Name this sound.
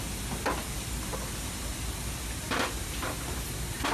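knocking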